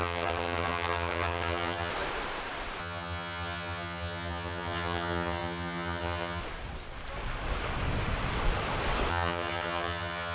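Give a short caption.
Surf washing up on a beach, the waves swelling and receding several times, with wind buffeting the microphone.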